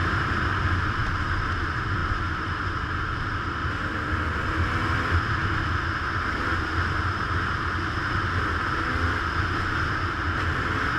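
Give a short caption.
Dirt bike engine running steadily on the move, under a constant rush of wind and tyre noise on a gravel track.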